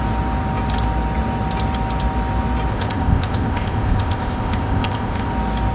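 Computer mouse buttons clicking, mostly as quick press-and-release pairs, about seven times over a few seconds, against a steady faint hum.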